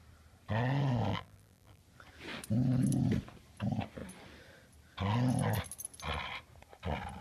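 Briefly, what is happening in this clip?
Border collie growling with a tennis ball in its mouth: a string of about seven short growly "talking" calls, several rising and falling in pitch. It is grumbling in protest as it refuses to give the ball back.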